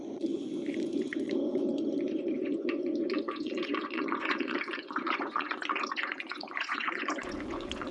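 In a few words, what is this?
frying egg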